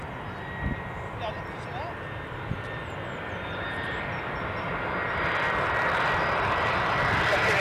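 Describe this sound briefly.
easyJet Airbus A320-family jet airliner on final approach with gear down, passing low overhead.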